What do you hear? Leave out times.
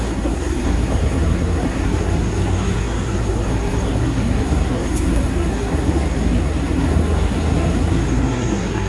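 Heavy-duty rotator tow truck's diesel engine running steadily while its boom lifts a load.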